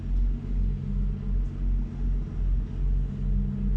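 A small boat's engine running steadily, a low throb that pulses about twice a second.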